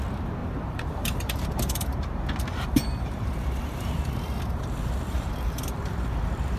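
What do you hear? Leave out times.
Steady low rumble of road traffic outdoors.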